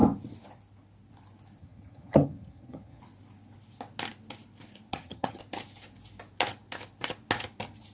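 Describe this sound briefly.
Tarot cards being handled on a table as cards are drawn from a deck: a run of small quick clicks and taps, with a few louder knocks.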